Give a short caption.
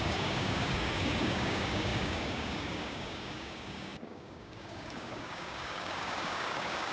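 Steady heavy rain with rolling thunder.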